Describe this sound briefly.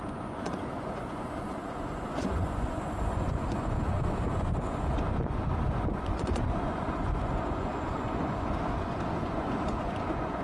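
Riding noise from an electric scooter on an asphalt cycle path: steady tyre and wind noise with light rattling of the scooter's parts, and traffic on the highway alongside.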